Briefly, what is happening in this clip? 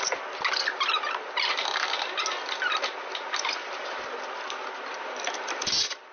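Hand-tool work on the engine mount bolts: scattered small metallic clicks and rattles.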